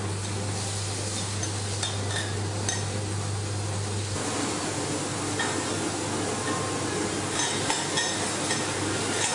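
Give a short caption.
Scallops sizzling on a hot steel teppanyaki griddle, with metal spatulas scraping and tapping on the plate now and then.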